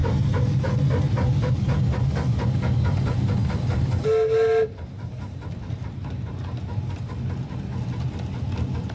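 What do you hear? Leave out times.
Live steam miniature locomotive running.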